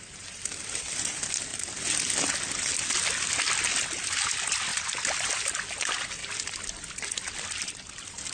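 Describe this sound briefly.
Water trickling and dripping from a cast net full of small fish as it is emptied onto wet mud, with a dense crackle of many fish flapping on the mud.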